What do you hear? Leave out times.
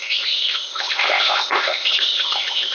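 Water splashing and dripping irregularly off a wet fishing net as it is hauled out of the river into a wooden canoe.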